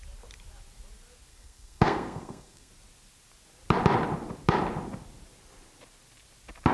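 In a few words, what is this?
gunshots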